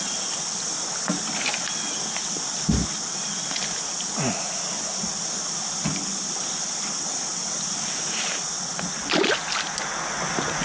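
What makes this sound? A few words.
fish splash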